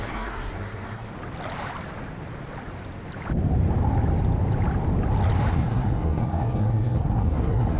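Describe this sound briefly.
Water sound.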